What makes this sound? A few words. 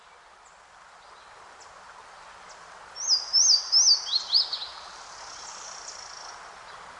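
bird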